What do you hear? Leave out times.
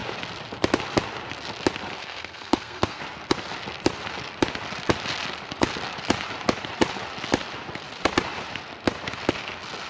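Fireworks display: aerial shells and firecrackers bursting in rapid, irregular sharp bangs over a continuous din.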